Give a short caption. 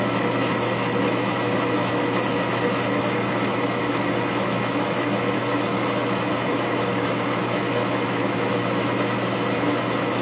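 A few light clicks.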